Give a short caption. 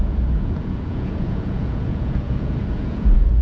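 Wind buffeting the microphone in heavy low gusts over the steady noise of traffic on a city road.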